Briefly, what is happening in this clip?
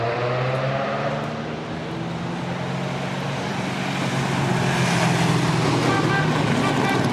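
Race car engine of a modified pickup truck climbing toward the corner, revs rising through several gears.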